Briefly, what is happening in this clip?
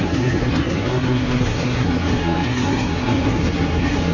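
Massey Ferguson 8280 Xtra tractor's six-cylinder diesel engine running steadily under load while pulling a seedbed cultivator through the soil, heard from inside the cab, with constant small rattles and clicks from the cab and machinery.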